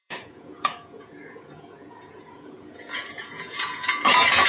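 Stainless-steel measuring cups knocking and clattering against a plastic mixing bowl as flour is tipped out: a sharp knock about a second in, then a louder rattle of metal kitchenware near the end.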